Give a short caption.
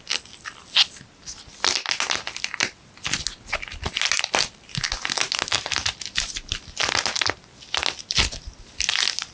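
Dried plaster clay cracking and crunching as it is squeezed and broken apart by hand: irregular bursts of crisp crackles as the hard coloured shell splits and the crumbly inside crushes.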